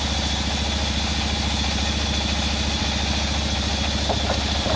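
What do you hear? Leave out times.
Band sawmill running steadily while red mahogany timber is fed through its blade: a continuous machine drone with a thin high whine.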